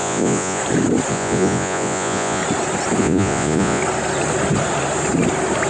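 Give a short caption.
Raw sewage overflowing from a manhole and running over the ground, a steady wash of flowing water.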